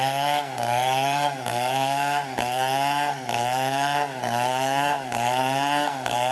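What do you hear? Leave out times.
STIHL two-stroke chainsaw ripping lengthwise through a palm log, running at high revs under load.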